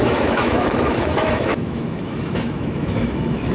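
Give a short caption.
Passenger train coaches running on the track, with wheels clacking over rail joints, heard from an open coach doorway.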